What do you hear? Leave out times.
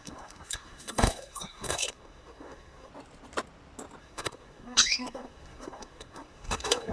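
Canaries in a wire cage.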